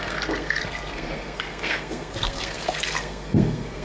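White wine poured from a bottle, a faint trickle and splash of liquid. Two dull thumps come close together near the end.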